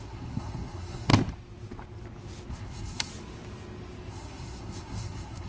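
Hinged seat lid of a boat's under-seat storage compartment being opened, with one sharp knock about a second in and a lighter click a couple of seconds later.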